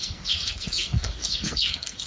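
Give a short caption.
Small birds chirping on and off, over a quiet run of footsteps and light scuffing, with a few soft low thumps.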